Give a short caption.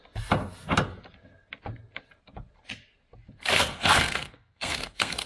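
Cordless impact wrench hammering in several bursts with short pauses between, backing out the bolts that hold a rear suspension arm.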